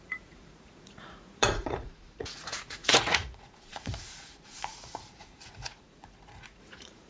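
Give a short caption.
Pages of a paperback book being turned: a few small ticks and rustles.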